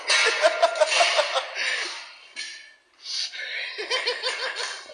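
People laughing hard in quick pulsing bursts, in two bouts with a brief break near the middle.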